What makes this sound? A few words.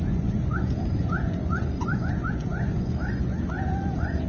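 animal calls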